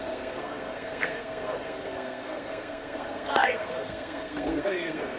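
Men's voices calling out across a softball field, overlapping and indistinct, over a steady faint tone, with a few brief knocks, the loudest about three and a half seconds in.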